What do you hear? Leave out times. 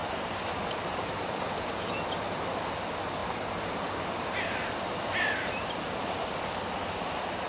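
Steady outdoor background hiss.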